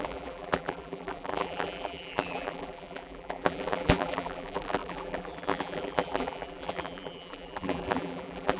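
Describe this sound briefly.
Fireworks display.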